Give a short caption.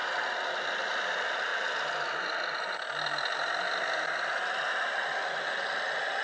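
The sound module of a radio-controlled Volvo L250G wheel loader model plays a diesel engine running steadily as the loader works.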